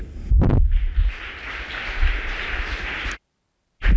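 Audience applauding after a loud thump about half a second in; the applause cuts off abruptly near the end.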